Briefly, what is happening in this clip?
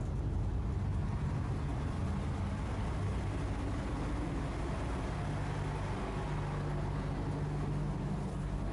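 Engine of a Moskva-type river pleasure boat running steadily under way.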